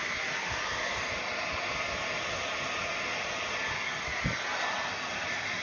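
Hand-held hair dryer blowing steadily while drying a toddler's hair, with a faint steady whine in the rush of air. A light knock about four seconds in.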